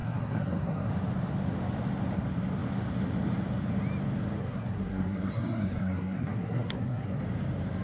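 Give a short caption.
Fishing boat's engine running steadily under way: a constant low drone over a faint hiss.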